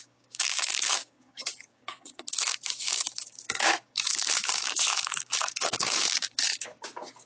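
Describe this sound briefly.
Foil wrapper of a Panini Select hockey card pack being crinkled and torn open by hand, in several bursts.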